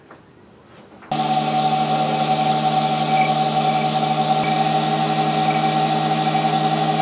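After a quiet second or so of light handling clicks, an Emco Unimat SL lathe's motor switches on abruptly and runs at a steady pitch while a hand file is held against the spinning brass shaft coupler, then cuts off suddenly near the end.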